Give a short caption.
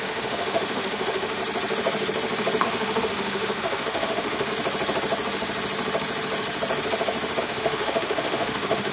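JACK JK-T1906 computerized pattern tacker sewing a programmed stitch pattern at a speed setting of 800 stitches a minute: a steady, rapid mechanical clatter of the needle bar and moving clamp that runs on without a break.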